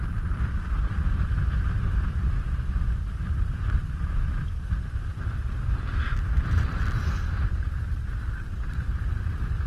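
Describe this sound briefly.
Wind blowing over the microphone of a camera set on open snow: a steady low rumble with a faint hiss above it.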